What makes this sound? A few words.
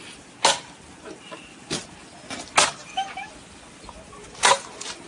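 cracks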